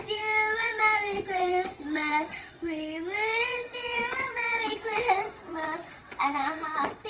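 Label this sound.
child singing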